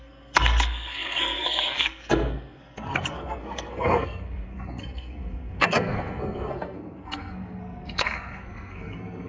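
Fingerboard rolling on wooden ramps, the wheels making a rushing hiss, with sharp clacks every second or two as the board pops and lands.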